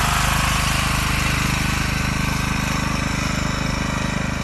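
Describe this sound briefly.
A heavy diesel engine on a construction site.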